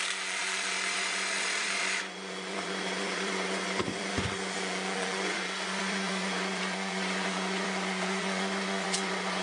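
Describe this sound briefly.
A steady mechanical hum runs throughout.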